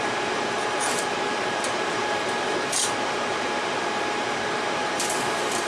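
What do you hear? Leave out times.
Stick welding arc from a 1/16-inch rod at 25 amps tacking thin 1.6 mm exhaust pipe: several short crackling arc strikes.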